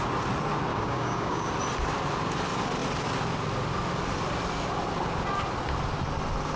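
Steady road traffic noise, with a short click just after the start.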